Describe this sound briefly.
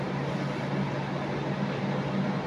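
A small motor running with a steady low hum under an even hiss.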